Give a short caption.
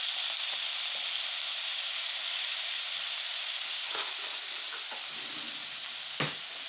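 Pork tenderloin medallions sizzling steadily as they sear in a pan with oil and melting butter.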